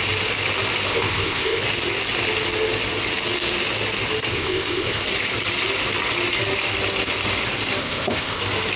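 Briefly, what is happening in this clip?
Hot oil in a wok sizzling around a test drop of batter.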